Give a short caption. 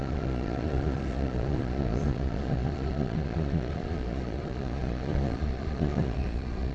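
Interior of a Berlin M5 tram running between stops: steady rolling and running noise.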